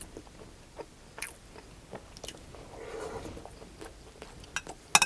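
Soft close-miked chewing of crispy chicken fried rice, with scattered small mouth clicks. Near the end come a few sharper clicks of a metal spoon against the glass bowl.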